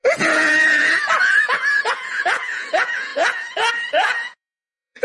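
Small dog howling along with a man, in a run of short cries that rise in pitch, about two or three a second. It breaks off briefly about two-thirds of the way in, then starts again.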